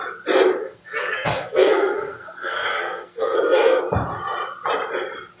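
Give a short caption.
Heavy, rapid breathing and gasps of a man doing burpees.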